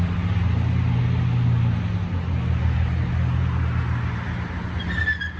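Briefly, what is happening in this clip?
Steady road traffic from a busy, slow-moving multi-lane highway, with a constant low hum.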